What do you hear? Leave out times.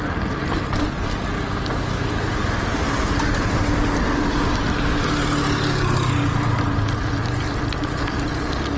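Road traffic: motor vehicles passing one after another over a steady engine hum.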